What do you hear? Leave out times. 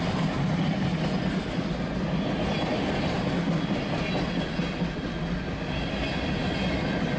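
Freight train boxcars rolling steadily past at close range: a continuous rumble of steel wheels on the rails, with clatter over the rail joints.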